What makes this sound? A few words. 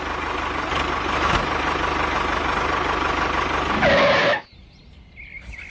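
toy tractor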